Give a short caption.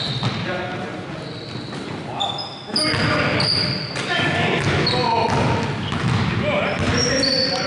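Basketball game sounds in a large, echoing gym: a basketball bouncing on the hardwood floor, sneakers squeaking in short high chirps, and players' voices calling out.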